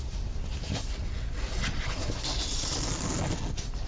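Beeswaxed thread being drawn through a sewing hole in a folded paper signature, a hiss lasting about a second from about two and a half seconds in, with paper rustling and a light tap about a second in.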